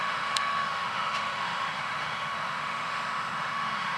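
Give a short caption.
Case IH Maxxum 120 tractor engine running steadily under load while pulling a five-furrow plough.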